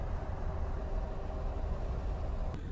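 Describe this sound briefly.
Scania 164L 580 V8 truck running along the highway with steady road and wind rumble.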